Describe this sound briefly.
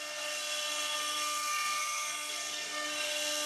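CNC wood router running at a steady pitch as its bit carves into a wooden panel, with continuous cutting noise.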